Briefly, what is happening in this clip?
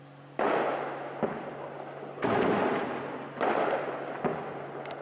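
Shelling.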